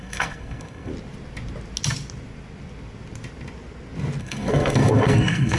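A few faint clicks of wiring being handled, then a cluster of louder clicks and scrapes about three and a half seconds in: a lead being fitted onto the negative terminal of a fire alarm panel's backup battery.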